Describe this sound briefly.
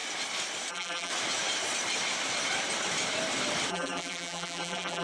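A passing train, its wheels clattering over the rail joints in a dense run of clicks.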